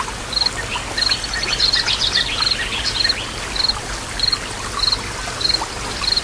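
Nature ambience: an insect, likely a cricket, chirping in short even pulses a little under twice a second, with faint bird twitters over a steady soft hiss.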